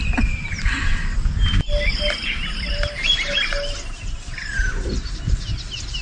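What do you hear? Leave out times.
Birds calling and chirping: a long falling trilled whistle.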